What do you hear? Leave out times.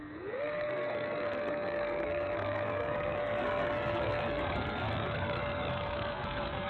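The 70 mm electric ducted fan of an E-flite F-16 RC jet spooling up from rest.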